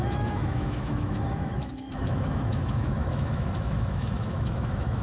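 Hot air balloon propane burner firing: a loud, steady roar that dips briefly about two seconds in and then carries on.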